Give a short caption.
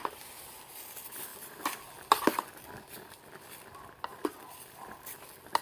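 A metal spoon stirring rice in a steel canteen cup, scraping and clinking against the cup's sides in short sharp clinks, about ten of them, some in quick pairs.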